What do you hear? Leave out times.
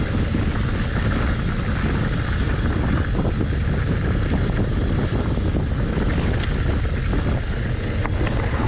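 Wind noise on the microphone while riding a mountain bike along a dirt single-track, over the rumble of the tyres on the trail.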